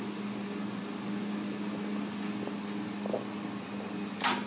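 Steady low hum inside an elevator car, with a brief scraping noise near the end.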